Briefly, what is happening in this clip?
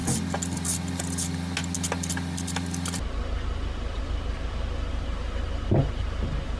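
Kitchen handling sounds: light clicks and clatter, and a hand vegetable peeler scraping the skin off a carrot in quick strokes.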